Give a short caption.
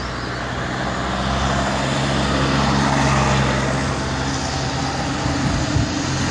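A car engine droning steadily while driving, heard from inside the car. After a cut, road traffic on a wet road, with a vehicle engine growing louder as it draws near.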